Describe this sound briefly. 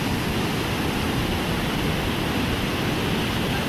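Steady, unbroken rush of water, even in level throughout, with no distinct events.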